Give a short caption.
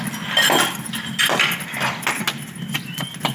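Hands slapping a ball of roti dough flat between the palms.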